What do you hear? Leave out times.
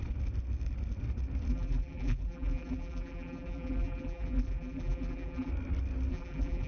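Steady wind rumble on the microphone over a constant motor drone from a vehicle moving at an even speed along a road. A faint higher whine sits above the low hum.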